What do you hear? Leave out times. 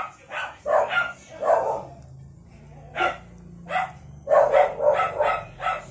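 Newborn kittens mewing.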